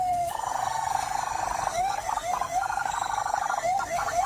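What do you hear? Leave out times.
Ambulance siren wailing.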